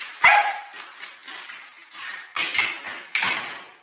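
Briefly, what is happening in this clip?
A dog barking and lunging at a front door's brass mail slot.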